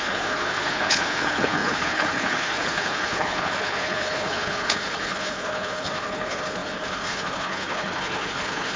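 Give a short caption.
Cat M315D wheeled excavator's diesel engine idling steadily.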